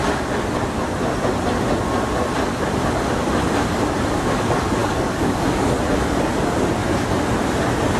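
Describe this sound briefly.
Passenger coaches of a heritage railroad train rolling past. Their steel wheels make a steady rolling noise on the rails.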